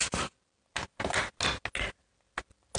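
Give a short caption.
Cardstock being lined up and trimmed on a paper trimmer to shave off a thin sliver: scattered light clicks and taps.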